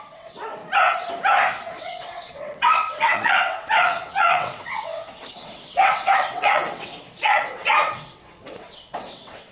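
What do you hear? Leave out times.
Dog barking: about five bursts of quick, sharp barks, several barks to a burst, with pauses between them.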